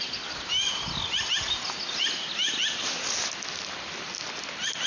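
Black-billed magpies calling faintly: a string of short, sharp chirping notes, a few each second, with some harsher rasping calls past the middle.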